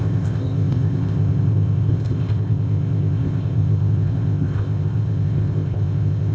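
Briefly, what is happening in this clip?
A short beep from the control panel.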